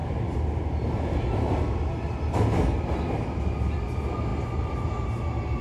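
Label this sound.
electric train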